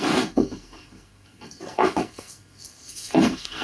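Softwood battens handled on a plywood board: a faint rubbing of wood on wood, then a soft knock about two seconds in and a louder knock near the end as one piece of timber is set down against the other.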